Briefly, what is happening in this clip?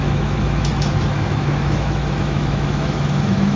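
Steady low hum of a running machine, with a few light metallic clicks and knocks.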